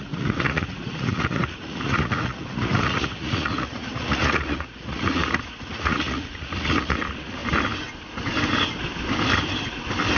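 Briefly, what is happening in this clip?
Union Pacific freight train rolling directly overhead, heard from between the rails: a loud, rhythmic clatter of steel wheels on the rails over a steady low rumble.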